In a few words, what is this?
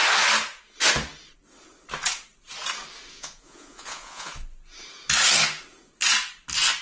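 trowel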